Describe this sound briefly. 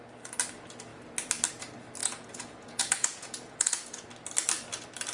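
Foil-backed adhesive tape and the ribbon cable being peeled and crinkled off the back of a laptop LCD panel.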